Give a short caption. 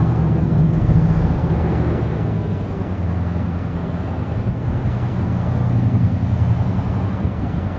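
Wind buffeting the camcorder's microphone in a steady rush.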